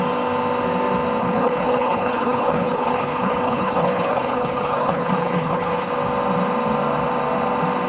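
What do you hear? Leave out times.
Powered raise-lower drive of a Silverson high shear mixer stand running steadily as the mixer arm travels up the column: an even motor hum with several steady tones.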